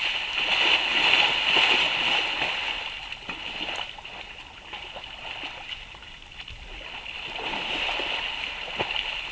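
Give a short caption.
Elk splashing and sloshing in a shallow muddy wallow as it paws and rolls in the mud, in uneven bursts. A steady high hiss runs underneath.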